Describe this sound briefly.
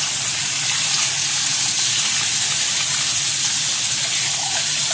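Kitchen tap running onto green peas in a stainless steel mesh strainer.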